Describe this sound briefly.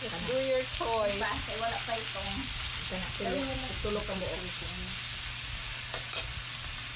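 Pork belly, shrimp and squid sizzling on a round grill pan over a portable gas burner, a steady frying hiss. People's voices talk and exclaim over it at intervals, louder than the sizzle.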